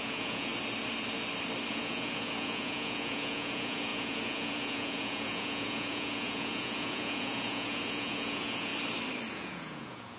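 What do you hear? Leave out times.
Ninja Professional 1100-watt countertop blender running steadily, puréeing chunks of cooked carrot and onion in broth into a thick soup.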